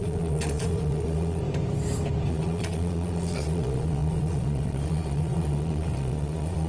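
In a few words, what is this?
loader engine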